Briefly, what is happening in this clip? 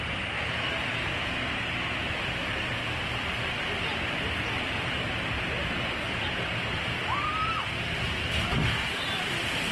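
Steady rush of churning water pouring down the concrete channel of a whitewater bathtub ride.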